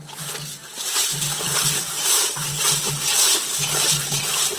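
Raw eels being scrubbed by hand with coarse salt in an aluminium bowl, a rhythmic gritty rubbing and squelching of several strokes a second, the usual way of stripping the slime from eel skin.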